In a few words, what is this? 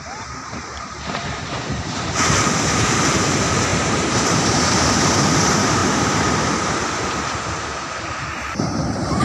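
ocean waves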